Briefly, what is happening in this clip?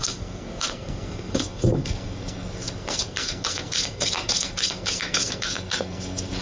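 A deck of large oracle cards being shuffled by hand.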